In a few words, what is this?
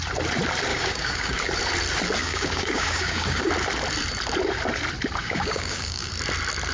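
fish splashing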